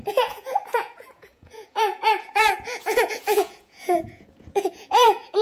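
High-pitched laughter in quick repeated bursts, from a child by its pitch, each burst a short breathy rise and fall in pitch.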